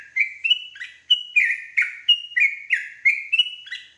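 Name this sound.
bulbul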